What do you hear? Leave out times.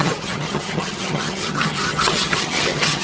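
Hands rubbing and pressing over a folded sheet of paper, a dry scuffing made of many small irregular strokes.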